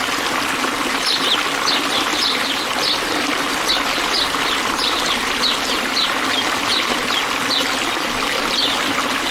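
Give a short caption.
Birds singing over a steady background of running water.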